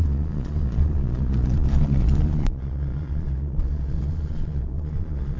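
Steady low rumble of road and engine noise heard inside a moving car's cabin. There is a brief click about two and a half seconds in, after which the sound turns a little quieter and duller.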